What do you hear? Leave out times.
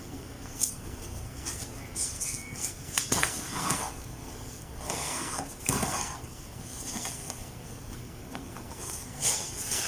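Irregular soft swishes and rustles of a needle and thread being pulled through a wig cap and curly hair wefts during hand-sewing, with a few light clicks.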